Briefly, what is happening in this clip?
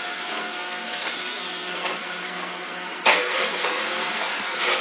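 Wooden boards knocking and scraping as they are shifted on steel pipe clamps and worked with a glue brush, a series of short clunks and rubbing noises. A steady machine hum runs underneath.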